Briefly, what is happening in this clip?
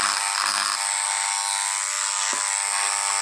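Handheld rotary engraving tool running with a steady high motor whine while its bit grinds lines into glass. The tone shifts a few times as the bit is pressed on and eased off the glass.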